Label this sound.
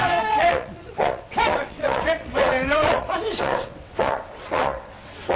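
dog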